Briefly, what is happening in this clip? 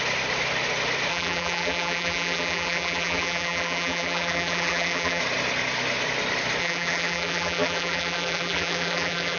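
Turbo swing-blade sawmill running, its engine driving the circular saw blade at a steady, unchanging pitch.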